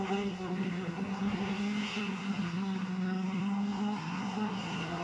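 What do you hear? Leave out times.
A pack of four-cylinder mini stock race cars running laps on a dirt oval, their engines rising and falling in pitch again and again as the cars go by.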